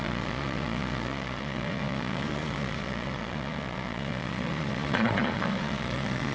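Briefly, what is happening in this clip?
Hitachi Zaxis 170W wheeled excavator's diesel engine running steadily as the machine digs, its note growing louder a few times as the boom and bucket work. Scattered knocks and clanks from the bucket working the soil.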